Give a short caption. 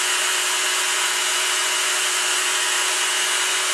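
Proxxon MF 70 mini milling machine, CNC-converted, milling aluminium: the small spindle motor runs with a steady high hum under a continuous hiss of cutting noise while stepper motors feed the table.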